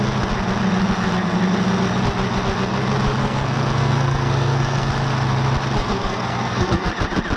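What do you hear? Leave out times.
An engine running steadily.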